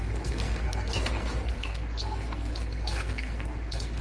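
Wet squishing and smacking of raw boneless chicken pieces being squeezed and mixed by hand with ginger-garlic paste, salt and lemon juice in a stainless steel bowl: a run of small, irregular squelches.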